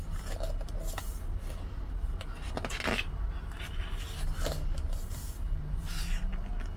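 Pages of a large photobook being turned by hand, the paper sliding and rustling several times, the loudest turn a little past the middle.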